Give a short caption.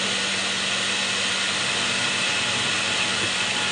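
Vevor portable band saw running under load, its blade cutting through a steel bar in a slow cold cut.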